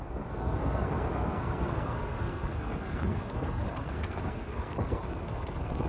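Vehicle driving along a road: a steady rumble of road and wind noise, with two sharp knocks in the second half.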